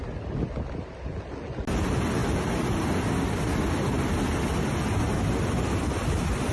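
Fast-flowing floodwater rushing through a swollen creek channel. It starts softer, then about one and a half seconds in jumps to a louder, steady rush that cuts off suddenly near the end.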